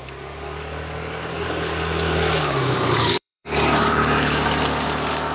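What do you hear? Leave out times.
Small motor scooter engine running as the scooter rides past, its pitch rising and falling, over a hiss of tyres on the wet road.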